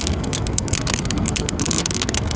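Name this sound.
campfire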